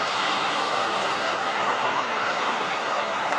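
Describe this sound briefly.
Heavy big-wave surf breaking and whitewater rushing: a steady, even rush of noise with no distinct strokes.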